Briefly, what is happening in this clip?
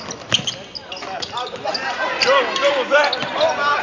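Basketball dribbled and bouncing on a hardwood gym floor in sharp repeated thuds, with indistinct voices of players and spectators calling out, all echoing in the large gym.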